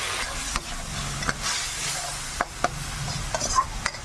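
Pork, onion and garlic frying in soy sauce in a pan, sizzling steadily, while a utensil stirs the mixture and knocks against the pan with irregular clicks.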